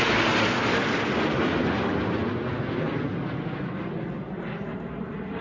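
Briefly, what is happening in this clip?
Two Canadair NF-5 jet fighters passing overhead in formation, their twin turbojets making a loud rushing jet noise.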